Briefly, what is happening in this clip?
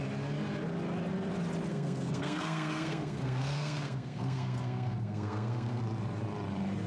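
Several racing stock-car engines of up to 1800 cc running hard together, their pitches rising and falling as the drivers rev and lift.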